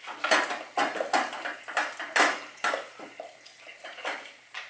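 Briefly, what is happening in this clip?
A dog eating frozen raw chicken from a stainless steel bowl.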